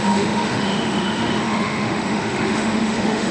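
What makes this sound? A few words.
freight train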